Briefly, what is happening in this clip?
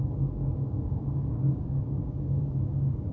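Steady low hum and rumble of room background noise, with no distinct sound of the water being added.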